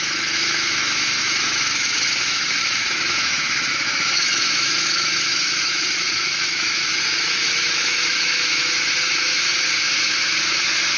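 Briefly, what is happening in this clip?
Go-kart engine running under acceleration from a near stop.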